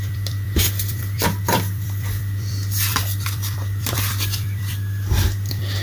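Topps baseball trading cards being flipped through by hand: a handful of faint, short taps and slides of card stock against the stack, scattered across the stretch, over a steady low hum.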